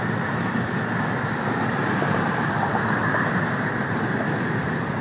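Steady rolling noise of a CSX train passing at a distance, even throughout with no horn, bell or separate clanks.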